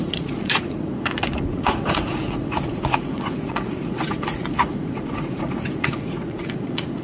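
Screwdriver clicking and tapping against the screws and sheet-metal chassis of a Synology DS1621+ NAS as the power supply's screws are taken out. The clicks are light and scattered, the sharpest about one and a half seconds in.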